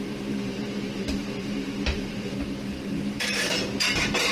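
Dishes and cutlery clattering on a kitchen counter near the end, after a couple of single knocks, over a steady low hum.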